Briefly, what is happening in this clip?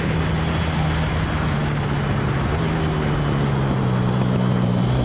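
Pit bike engine at full lap pace, its pitch climbing as it accelerates through the gears and falling back as it slows for corners, several times over, with steady wind noise underneath.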